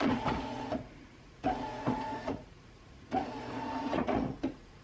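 Tesla Model S power window motor driving the door glass down in three short runs of about a second each, each starting abruptly and holding a steady whine.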